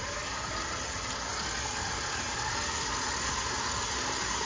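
Bowl-lift stand mixer's motor running steadily, its flat paddle beating a wet batter of creamed butter, eggs and mashed banana in a metal bowl.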